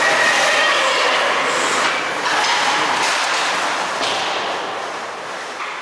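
Ice hockey rink game noise: a steady, echoing wash of skates on ice and play, with a few sharp clacks of sticks or puck. The sound tapers off near the end.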